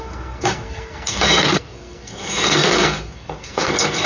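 Vidya sewing machine stitching in several short runs, its needle and feed mechanism clattering and stopping between runs, the last run longer and steadier.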